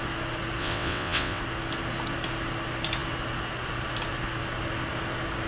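A handful of faint computer mouse clicks, scattered irregularly, over a faint steady hum.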